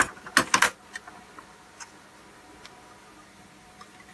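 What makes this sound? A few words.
RAM module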